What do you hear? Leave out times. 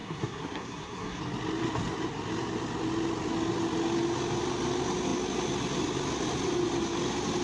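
JCB backhoe loader's diesel engine running hard and revving up and down as the machine digs and pushes earth.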